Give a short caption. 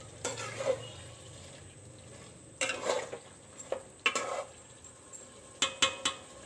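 A spatula stirring and scraping pieces of chicken through thick masala in a metal pot, with scattered sharp clinks and scrapes against the pot's sides. A faint steady sizzle of the masala frying runs underneath.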